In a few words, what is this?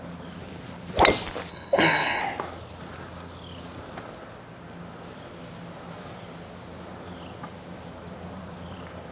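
golf shot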